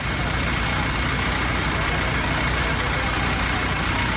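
Steady rushing of fast-flowing floodwater, an even wash of noise with a constant low rumble underneath.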